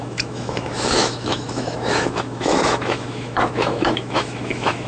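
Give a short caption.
Close-miked chewing and biting of yangjangpi: glass noodles, shredded vegetables and seafood in mustard sauce, with many small wet clicks and crunches.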